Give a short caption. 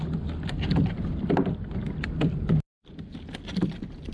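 Water slapping against a plastic pedal kayak's hull in irregular knocks, over a steady low wind rumble on the microphone.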